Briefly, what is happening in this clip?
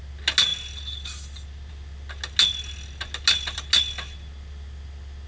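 Hydraulic fence post thumper clanking steel on steel against a steel fence post.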